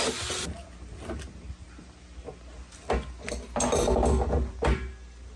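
A cordless drill with a hole saw cutting through the wall of a plastic drum, stopping abruptly under half a second in. Then scattered knocks and clunks as a pipe wrench tightens a PVC tank flange inside the drum, loudest about three and a half and four and a half seconds in.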